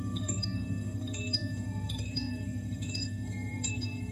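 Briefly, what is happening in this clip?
Large gongs sounding as a deep, wavering drone.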